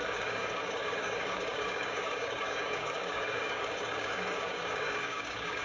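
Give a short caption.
Heng Long RC tank's sound unit playing a simulated tank engine running from its small speaker.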